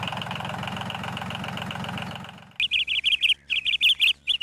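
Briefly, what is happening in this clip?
Toy mini tractor running with a steady engine-like drone.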